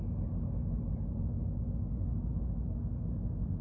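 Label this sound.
wind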